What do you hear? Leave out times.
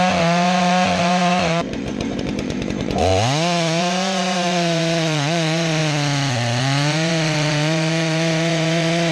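Stihl MS 661 C-M two-stroke chainsaw cutting into a large tree trunk.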